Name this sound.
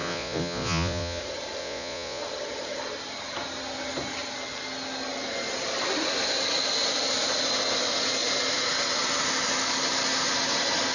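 heat gun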